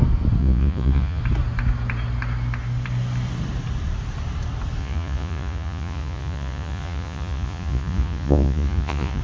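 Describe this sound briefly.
Open-air ballpark sound heard from the stands: a steady low hum throughout.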